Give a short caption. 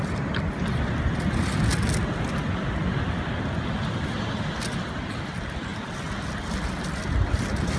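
Steady low rumble of wind and ocean surf, with a few faint clicks scattered through it.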